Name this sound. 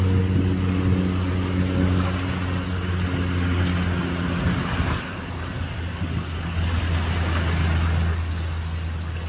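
boat engine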